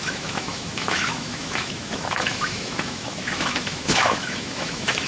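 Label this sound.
cat footsteps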